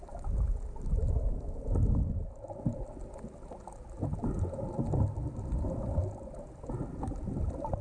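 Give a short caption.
Muffled underwater noise of water moving around a submerged camera: an uneven low rumbling with scattered crackles.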